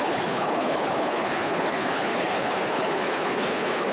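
Waterfall cascading over large granite boulders: a loud, steady rush of falling water.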